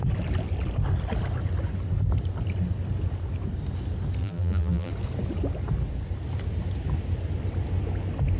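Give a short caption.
Wind buffeting the microphone of a camera mounted on a stand-up paddleboard, over small waves lapping and splashing against the board.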